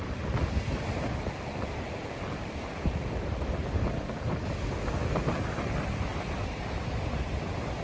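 Rough surf breaking and washing up a sandy shore, a steady wash of noise, with wind gusting on the microphone.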